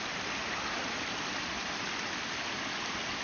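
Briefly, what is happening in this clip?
Small spring-fed stream running down over rocks in a series of little cascades: a steady, even rush of water.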